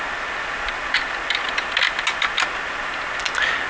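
A few faint, irregular clicks of computer input buttons, most of them between one and three seconds in, as the last few digitized symbols are undone.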